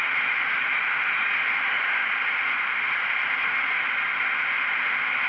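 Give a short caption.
Steady wind and road noise from a KTM Duke 125 motorcycle riding at speed: an even hiss with no changes or sudden sounds.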